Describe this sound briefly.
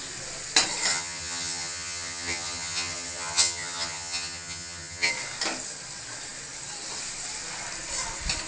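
A steel spatula stirs fried soya chunks and potatoes through masala in a metal kadai while the food sizzles in the oil. A few sharp knocks and scrapes of the spatula against the pan stand out.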